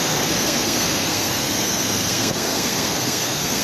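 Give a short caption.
Waterfall crashing onto rocks and a pool: a steady, unbroken rush of falling water.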